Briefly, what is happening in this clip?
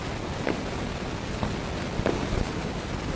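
Fireworks display.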